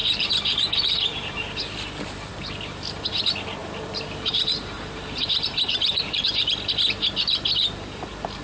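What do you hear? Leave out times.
Small songbirds singing.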